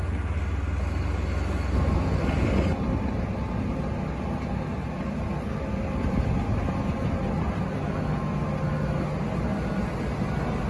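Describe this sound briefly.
Heavy diesel machinery running steadily under load: a NICHIJO HTR265 rotary snowplow blowing snow through its chute into a dump truck. It is a continuous engine hum mixed with the rush of the blower.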